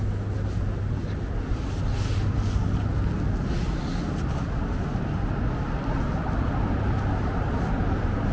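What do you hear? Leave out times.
City street traffic: a steady low engine hum under general road noise.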